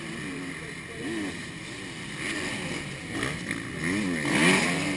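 Dirt bike engines revving, their pitch rising and falling with each throttle change. The sound grows loudest about four and a half seconds in as a bike comes by.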